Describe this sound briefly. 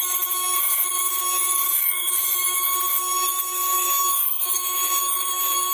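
Handheld rotary tool with a small bit running at steady high speed, a continuous high whine, as it drills and shaves out window openings in a plastic model-kit hull.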